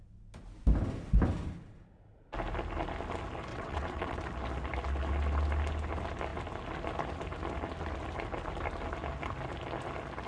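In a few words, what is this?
crackling hiss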